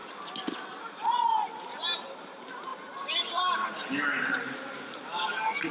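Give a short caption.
Wrestling shoes squeaking and knocking on the mat during a wrestling bout, with scattered shouts from the sidelines echoing in a large hall.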